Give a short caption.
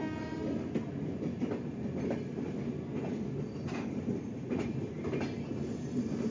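Two passenger trains rolling side by side at low speed: a steady rumble and rattle of coaches, with wheels clicking over rail joints.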